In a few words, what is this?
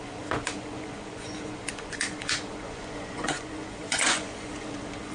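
plastic parts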